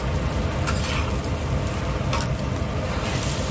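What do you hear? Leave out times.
Chapli kababs sizzling as they fry in hot fat, over a steady low rumble of street noise, with occasional clicks and clinks.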